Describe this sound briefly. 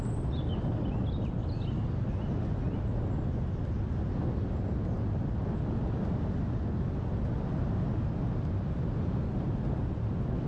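A car driving at steady town speed, heard from inside the cabin: a constant low rumble of tyres on the road and the engine, without changes in pitch.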